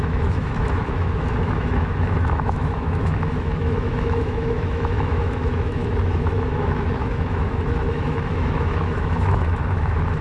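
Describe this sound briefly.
Steady, unbroken ride noise from a Rawbike electric bike on the move, mostly a low rumble.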